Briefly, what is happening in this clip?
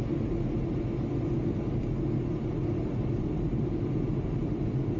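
Steady low rumble of a car's engine and tyres heard inside the cabin while driving.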